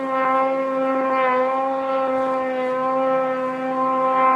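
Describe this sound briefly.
Snowmobile engine running at high, steady revs with an even engine note.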